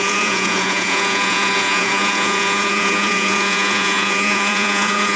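Electric blender running steadily, grinding chopped raw green mangoes in water into a pulp: a continuous motor hum at an unchanging pitch with a churning hiss over it.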